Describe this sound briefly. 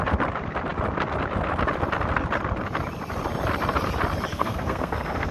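Wind buffeting the microphone, a loud, steady rush with constant crackle.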